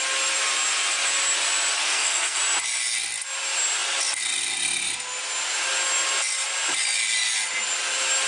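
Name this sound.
angle grinder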